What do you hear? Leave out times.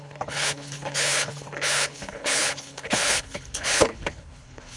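Replacement awning fabric's edge cord being pulled through the RV awning track in strokes: a series of short rubbing swishes with a few sharp clicks.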